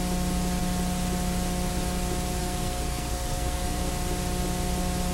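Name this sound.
electrical hum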